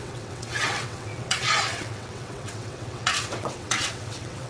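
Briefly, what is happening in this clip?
A metal skimmer turning rice in a large kazan of Uzbek pilaf, scraping through the grains and knocking against the pot several times, over the steady sizzle of the broth cooking underneath.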